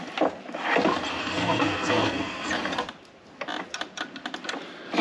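Recoil starter cord of a Honda EU3000i generator pulled slowly, turning the engine over by hand without starting it, so the valves can be watched for a sticking intake valve. A rasping mechanical sound with clicks lasts about three and a half seconds, with one sharp click about a second in, then a few scattered ticks.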